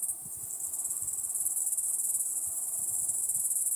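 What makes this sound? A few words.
insects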